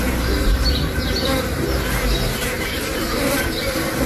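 Mandaçaia stingless-bee drones buzzing in flight around a queen, a steady hum that wavers a little in pitch, over a low rumble.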